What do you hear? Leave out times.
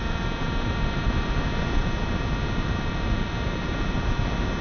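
Motor and propeller of a Zagi v4 RC flying wing, recorded by its onboard camera in flight: a steady whine of several held tones over a low rushing noise.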